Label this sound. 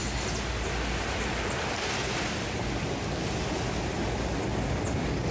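ocean waves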